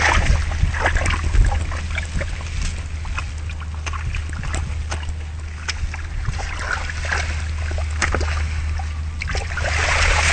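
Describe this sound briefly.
Hands digging in wet mud and rice straw: faint squelching and sloshing with scattered small clicks and rustles, over a low steady hum.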